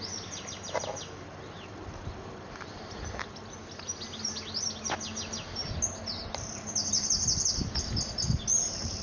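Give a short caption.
Small birds singing in repeated short, rapid high trills and chirps, over a low, uneven rumble on the microphone.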